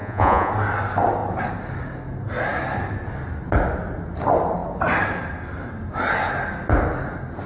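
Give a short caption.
Heavy, rapid breathing with forceful gasps and exhales from a man straining through weighted sit-ups.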